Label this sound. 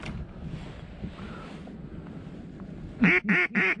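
duck call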